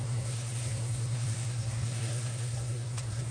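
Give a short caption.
Egg fried rice sizzling on a hot teppanyaki griddle as steel spatulas scrape and chop through it.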